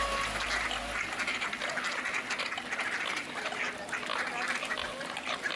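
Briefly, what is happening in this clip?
A large flock of mallards quacking without pause, many calls overlapping.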